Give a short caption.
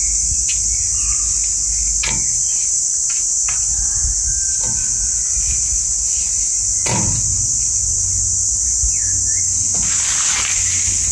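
Steady high-pitched buzzing over a low rumble.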